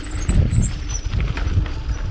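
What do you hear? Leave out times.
Mountain bike rolling downhill over a rough dirt and gravel track: tyres crunching, frame and parts rattling and thumping over bumps, with a few short high squeals from the brakes.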